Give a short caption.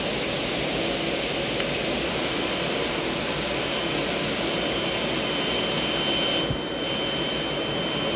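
Kongsberg MultiCUT flatbed cutter running while it trims printed drum-wrap laminate: a steady, loud rushing of air, as from its vacuum hold-down blower, with a high whine that comes and goes. One sharp tick sounds late on.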